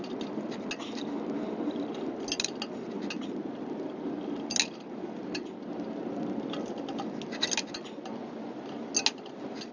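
Scattered sharp metallic clicks as a T25 Torx screwdriver turns and reseats in the bolts of a bicycle disc brake rotor, unscrewing them from the hub; the bolts are on tight.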